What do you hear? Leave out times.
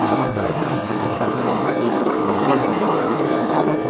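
Postojna Cave's narrow-gauge tourist train running steadily, heard from on board: an even rumble and rattle of wheels on rails.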